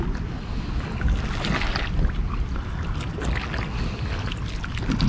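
Wind rumbling on the microphone and water lapping around a kayak, with a few light scrapes and clicks near the middle as a knife works into a halved avocado.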